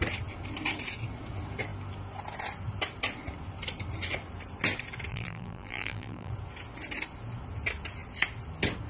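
A knife cutting and peeling a lemon held in the hand: irregular short, crisp scraping clicks, several a second.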